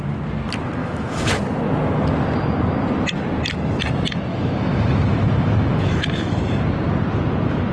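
Steady rumble of road traffic, with a handful of short sharp clicks scattered through, several close together about two and a half to three and a half seconds in.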